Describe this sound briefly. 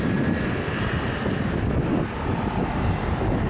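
Steady wind buffeting the microphone over a low traffic rumble.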